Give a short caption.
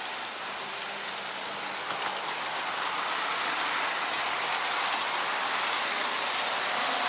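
Steady running noise of an H0-scale model train carrying the camera.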